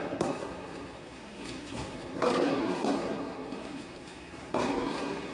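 A doubles tennis rally: about five sharp pops of the ball being struck by rackets and bouncing on the court, spaced a second or so apart, each ringing on in the echo of a large indoor hall.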